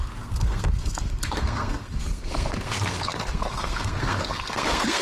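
Scattered knocks and clatter in a fishing boat on a fast-flowing river over the steady noise of moving water, with a short louder burst of splashing about four and a half seconds in.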